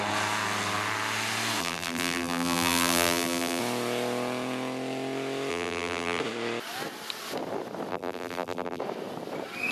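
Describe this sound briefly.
Several rally cars driven hard through corners, one of them a Volkswagen Polo GTI R5: engines revving up and dropping back over and over through gear changes and braking, with tyre noise on the tarmac.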